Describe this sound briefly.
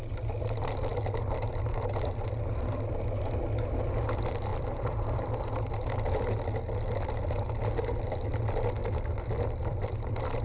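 Steady rumble and rattle of riding down a rough gravel track, with wind buffeting the action camera's microphone.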